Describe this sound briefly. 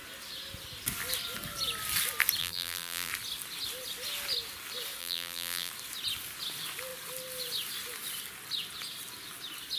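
Birds chirping and calling outdoors.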